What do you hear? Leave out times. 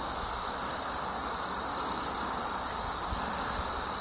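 Insects trilling steadily outdoors: two continuous high-pitched tones with a few faint chirps, over a low, even background hiss.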